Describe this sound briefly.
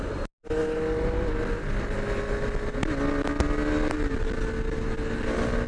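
Motorcycle on the move in road traffic: a steady engine tone that steps in pitch a few times, over wind and road rumble.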